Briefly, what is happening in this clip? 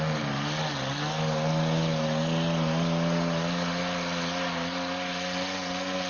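Mud truck engine revving hard through a mud bog, the revs dropping and climbing again several times as the tires spin and grab in the mud.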